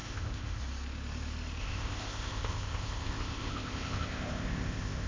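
Motor vehicle engine running steadily at low road speed, a low hum that strengthens about a second in.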